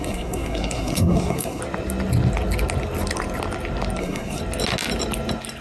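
A cat eating dry kibble from a plate: faint crunching with many small clicks. There are a couple of low knocks about one and two seconds in, and a sharp clink about four and a half seconds in.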